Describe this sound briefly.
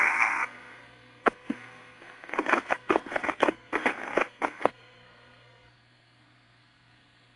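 Mission Control radio loop with no voice on it: crackling static and scattered sharp clicks.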